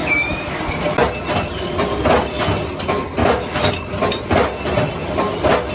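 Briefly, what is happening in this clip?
Short steel bars clanking against one another and against a metal pan as they are handled and tossed in beside a running drill press.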